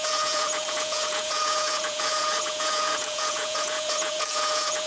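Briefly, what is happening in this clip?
Root 3 Lite CNC router milling a copper-clad PCB: a steady whine from the spindle over fast, irregular ticking and scratching from the cutter and motors.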